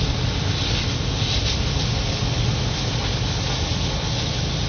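Wind buffeting the microphone: a steady low rumble.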